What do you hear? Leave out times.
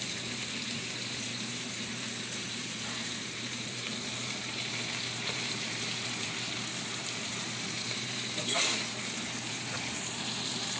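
Steak strips and vegetables sizzling steadily in a cast iron skillet.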